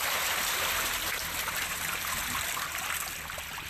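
A dip net full of live catfish tipped into a crowded tank: a sudden rush of splashing and pouring water, loudest for about the first second, then lighter splashing and trickling from the thrashing fish that fades away.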